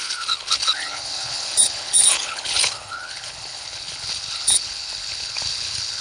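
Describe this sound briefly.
Kugoo G Booster electric scooter riding over brick paving: a faint steady hiss with a few sharp clicks and rattles as it jolts over bumps.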